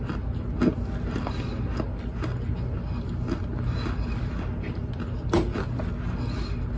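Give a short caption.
A person chewing chunks of baked cornstarch.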